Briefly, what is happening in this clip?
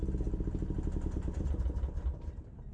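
A few knocks and rattles.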